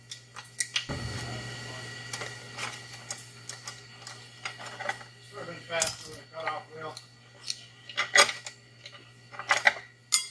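Steel transmission parts clinking, knocking and scraping as the clutch pack and plates are pried and lifted out of a Turbo 350 automatic transmission case with hand tools. The clicks come irregularly throughout, with a longer scrape about half a second in and the loudest knock a little past the middle.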